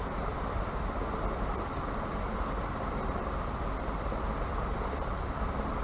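Steady rushing background noise with a low rumble underneath, unchanging throughout.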